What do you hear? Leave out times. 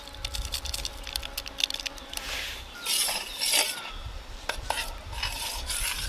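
A spoon clinking and scraping in a metal camp cup as coffee is poured and stirred, in a run of sharp clicks.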